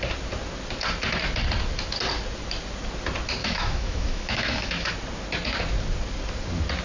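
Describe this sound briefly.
Typing on a computer keyboard: irregular keystroke clicks in short runs, with brief pauses between them.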